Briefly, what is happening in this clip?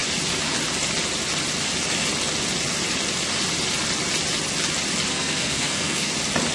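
Breaded shrimp deep-frying in a pot of hot oil: a steady crackling sizzle of bubbling oil.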